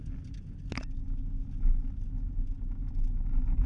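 Car driving along a road, heard from inside the cabin: a steady low rumble of engine and tyre noise with a faint steady hum. A short sharp click sounds about a second in.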